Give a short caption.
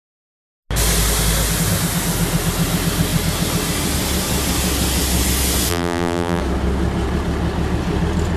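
ZDM-5 narrow-gauge diesel locomotive's engine running close by, steady and low.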